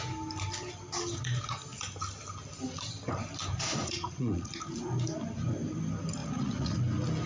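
A person chewing a mouthful of rice and chicken with the mouth closed: irregular wet smacks and clicks of the mouth, a louder one about three and a half seconds in.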